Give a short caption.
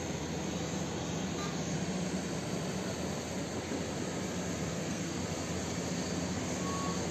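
Large diesel engines of a mining excavator and haul truck running steadily, heard from a distance as an even low hum over a wide rushing noise.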